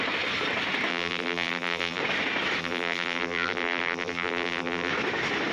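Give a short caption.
Pakistan Railways passenger train running past a level crossing at close range: a steady, loud noise of wheels on rails.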